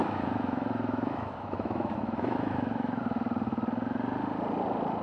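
Off-road motorcycle engine running under throttle while riding: it revs up right at the start, eases off briefly about one and a half seconds in, then pulls steadily again.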